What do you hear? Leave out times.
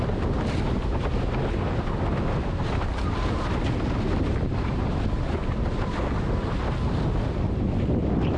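Heavy wind buffeting the microphone over the rush and hiss of water under a Patrik F-Race windsurf board planing fast across chop, with many small slaps and spray hits from the hull.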